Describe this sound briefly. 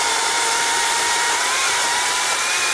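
Ryobi 14-inch 40V brushless cordless chainsaw running and cutting wood: a steady electric motor whine over the noise of the chain on the bar.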